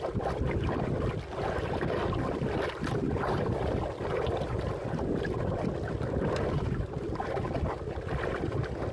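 Wind buffeting the microphone over a choppy sea, with water splashing against the hull of a small wooden outrigger boat.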